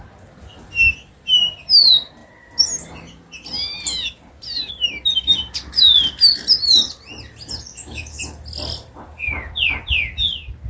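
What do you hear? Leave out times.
A caged chiviro verde songbird singing: quick phrases of high, sliding whistled notes.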